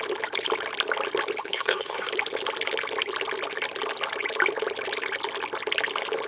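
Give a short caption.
Small resin garden fountain with its recirculating pump running.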